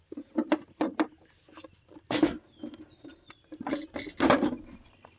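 Handling noise from a 3D-printed plastic swarm-catcher box and its straps: a series of separate clicks, knocks and short rustles, two of them louder, about two and a half and four and a half seconds in.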